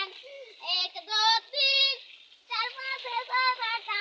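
A child's high-pitched voice in a run of short, pitched phrases, with a brief pause about halfway through.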